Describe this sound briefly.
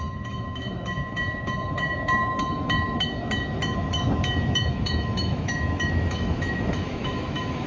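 Narrow-gauge steam train passing.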